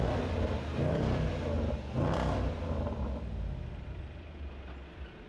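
Range Rover Sport SVR's supercharged V8 exhaust accelerating hard past, in surges, with a sharp burst about two seconds in, then fading as the car pulls away.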